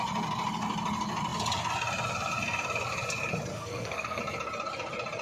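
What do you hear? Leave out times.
Diesel tractor engines running steadily, the Farmtrac 60 and the Mahindra Arjun 555.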